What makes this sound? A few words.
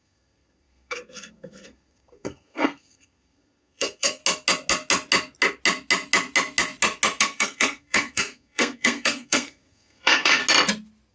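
hammer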